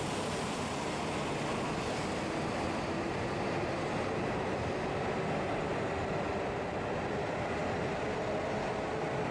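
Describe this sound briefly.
E5 and E6 series Shinkansen set pulling out and running past close by: a steady, loud rush of wheel and air noise.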